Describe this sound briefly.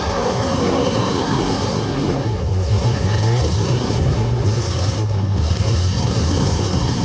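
Several demolition derby cars' engines running loud over a heavy low rumble, revving up and down again and again, the pitch repeatedly climbing and falling.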